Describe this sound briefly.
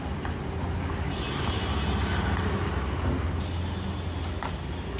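Steady low rumble of a running motor vehicle, with a few faint clicks over it.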